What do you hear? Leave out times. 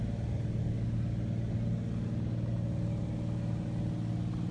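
Light ski plane's piston engine and propeller running with a steady drone, heard from inside the cabin as the plane slides over glacier snow after landing.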